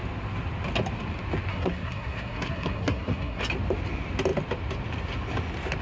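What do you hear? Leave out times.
Screwdriver bending the metal tabs of a stereo head unit's mounting sleeve: scattered sharp metallic clicks and scrapes, over a low steady hum.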